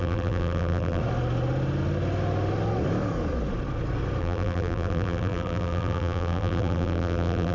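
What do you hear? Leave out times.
Sport bike engine running at low revs as the bike slows from track speed.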